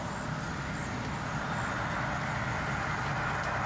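A motor vehicle on a nearby road: a steady rushing noise that slowly grows louder.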